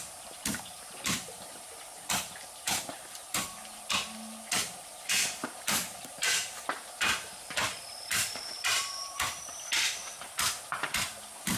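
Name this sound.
hammer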